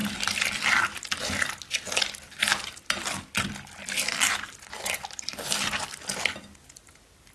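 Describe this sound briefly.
Hands mixing wet slime with glitter and beads in a glass dish: squishing and crackling. A few separate sharp sounds come first.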